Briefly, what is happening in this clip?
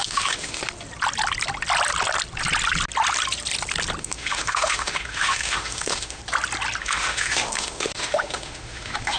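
Water sloshing and splashing in a steel basin as hands rub and turn plucked quail to wash them, in quick irregular splashes.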